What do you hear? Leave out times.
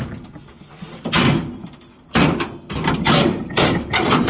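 Irregular metal clanks and knocks from a rusted, riveted floor section of a 1936 Ford three-window coupe being worked loose.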